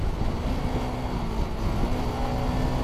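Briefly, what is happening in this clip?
Motorcycle engine running on the move under a heavy, steady rumble.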